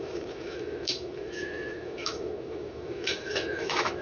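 A sticker sheet being handled over planner pages: a few light, sharp clicks and paper rustles, one about a second in and a cluster near the end, over a faint steady hum.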